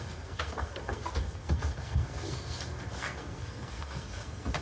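Soft, scattered taps and knocks of samsa dough being folded by hand on a wooden worktable, the sharpest a little past two seconds in, over a steady low hum.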